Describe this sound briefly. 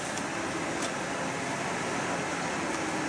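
Inside a moving city bus: steady engine and road noise with a hum whose pitch slowly rises and falls a few times, and a few light rattles.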